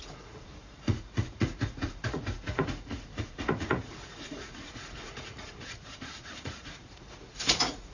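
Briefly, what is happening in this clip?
Paintbrush scrubbing and dabbing paint onto a primed board.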